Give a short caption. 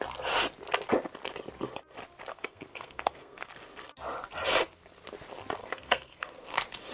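Close-miked biting and chewing of sweet sauce-glazed fried chicken: crunchy crackling throughout, with louder bites now and then.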